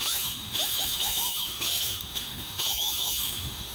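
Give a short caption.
Small chainsaw revved in short blips.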